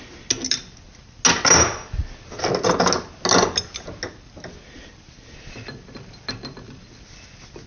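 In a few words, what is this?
lathe gears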